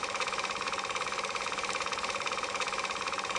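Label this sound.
mechanical hum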